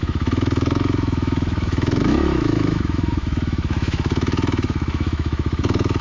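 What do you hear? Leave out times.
Kawasaki KLX300R dirt bike's four-stroke single-cylinder engine running under load as it is ridden off-road, its revs rising and falling with the throttle. Occasional knocks and clicks sound over it.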